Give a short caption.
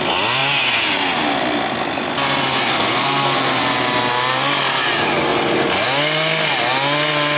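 Chainsaw revving up and down again and again as it cuts through felled poplar wood.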